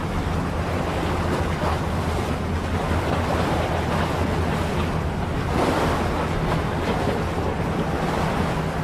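Sea waves washing: a rushing noise that swells and ebbs every few seconds over a low steady hum.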